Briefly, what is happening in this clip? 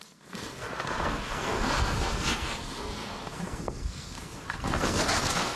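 Wind buffeting the microphone and skis scraping and hissing over the snow as a skier turns down a steep slope.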